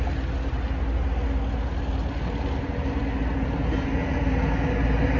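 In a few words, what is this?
bulldozer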